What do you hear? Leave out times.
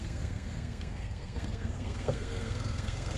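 Busy town street noise: a steady low rumble with faint voices of passers-by.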